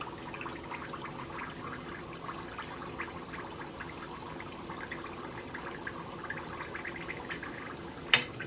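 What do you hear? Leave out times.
Egg-roll wrappers deep-frying in hot vegetable oil in a pot: a steady crackling sizzle of bubbling oil. A few sharp clinks of a metal skimmer against the pot break through it.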